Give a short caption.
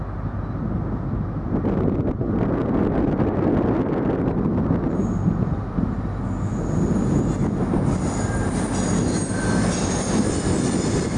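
A British Rail Class 60 diesel locomotive, with its eight-cylinder Mirrlees engine, approaches and passes hauling a train of tank wagons, growing steadily louder.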